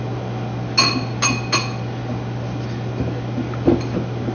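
Wire whisk clinking against a glass mixing bowl while stirring dry flour: three quick ringing clinks a little after a second in, then softer whisking and a dull knock near the end.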